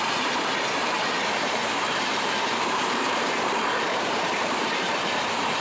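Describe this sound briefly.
WAP-4 electric locomotive approaching at speed.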